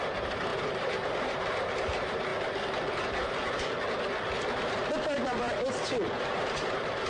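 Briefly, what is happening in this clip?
Lottery ball-draw machine mixing its numbered balls: a steady rushing noise with the balls clattering continuously against the chamber.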